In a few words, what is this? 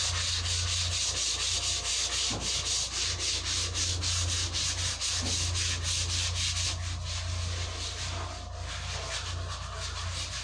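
hand sanding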